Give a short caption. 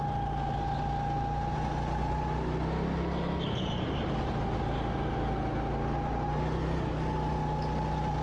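Go-kart engine running at racing speed, heard from the driver's seat, its pitch dipping and rising a little several times as the revs change through the lap.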